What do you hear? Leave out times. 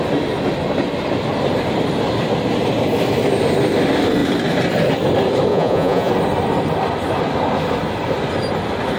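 Empty Norfolk Southern coal hopper cars rolling steadily past: a continuous rumble and rattle of steel wheels on the rails, with a faint high wheel squeal from the curve.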